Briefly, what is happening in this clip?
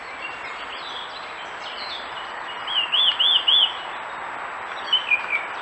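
Wild songbirds calling and singing over a steady hiss.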